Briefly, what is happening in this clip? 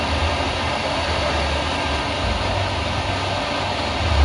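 Hot air rework station blowing a steady hiss of hot air onto a phone motherboard to desolder the charging port, with an uneven low rumble from the air stream buffeting the microphone.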